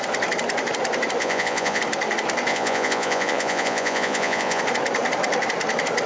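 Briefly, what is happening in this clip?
1-inch scale live-steam 0-4-0 switcher locomotive running along the track with the train, a steady, rapid mechanical clatter that holds unchanged throughout.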